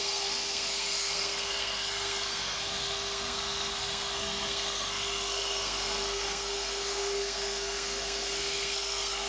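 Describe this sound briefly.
CNC router spindle running at a steady whine while its bit carves a pattern into a board, with a constant hiss from the cut.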